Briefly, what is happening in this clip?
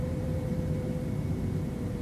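Boeing 767 jet engines heard from inside the cabin.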